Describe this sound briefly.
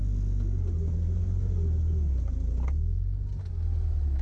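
Off-road 4x4's engine running low and steady as it crawls over rocks on a trail, heard from inside the cab, with its pitch shifting a little.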